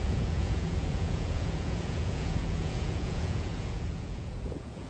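Wind buffeting the microphone on the open deck of a river tour boat under way, over a steady low rumble of the boat and water rushing past the hull; it eases slightly near the end.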